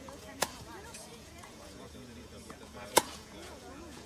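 Tennis balls struck by rackets in a baseline rally: a sharp pock just over half a second in, and a louder, closer one about three seconds in.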